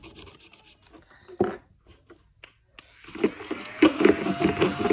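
A knock, then a click, then a small motor starting up about three seconds in: a steady whir with a rhythmic clatter of about four or five pulses a second.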